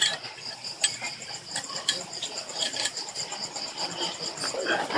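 Light metallic clinks and taps as the kickstarter pinion gear and shaft of a GY6 125 scooter engine are handled and slid into place in the open transmission case, over a steady high chirping in the background.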